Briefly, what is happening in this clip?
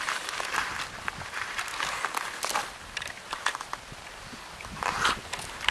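Footsteps through grass scattered with dry fallen leaves: an uneven run of soft steps and rustles.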